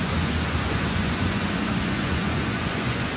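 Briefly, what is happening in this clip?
Steady rushing of fast-flowing river water released from a hydroelectric dam's turbines.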